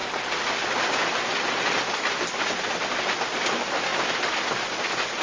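Rain falling on a 1951 Mercury, heard from inside the closed cabin: a soft, steady patter with scattered single drops ticking on the body and glass.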